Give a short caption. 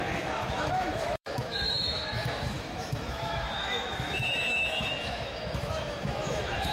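Volleyball match sounds in a large echoing gym: players and spectators calling and chattering.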